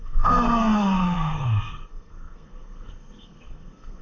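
A man's long, breathy groan, falling steadily in pitch and lasting about a second and a half from shortly after the start: a groan of dismay.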